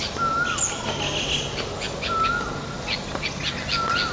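A bird repeating a short whistled note that flicks downward at the end, about every two seconds, with brief higher chirps from other birds around it. A single sharp click just after the start is the loudest sound.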